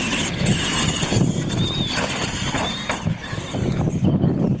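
Radio-controlled monster trucks racing on a dirt track, their small motors whining briefly over a steady low rumble.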